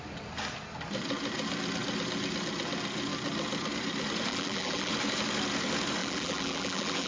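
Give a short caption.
Atlas AT2284 three-step zigzag industrial sewing machine running steadily as it stitches a zigzag seam.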